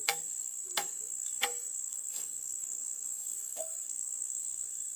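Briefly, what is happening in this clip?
Insects keeping up a steady high-pitched whine.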